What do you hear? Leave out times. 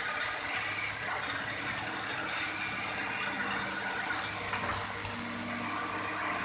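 Heavy excavator diesel engines running steadily at working speed, a constant low hum.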